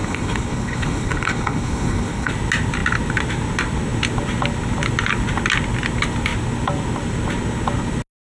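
Light, irregular clicks and taps of a small toy tram being handled among other toy vehicles in a plastic box, a few of them sharper. The sound cuts off to silence near the end.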